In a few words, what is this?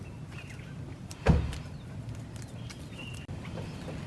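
hornbill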